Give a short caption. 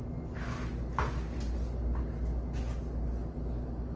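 Metallic plastic deco mesh being handled and cut with scissors: a handful of short, crisp rustles and snips.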